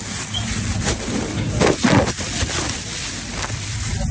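Phone microphone handling noise: rubbing and a few soft bumps as a hand passes over the phone, over a steady background hiss.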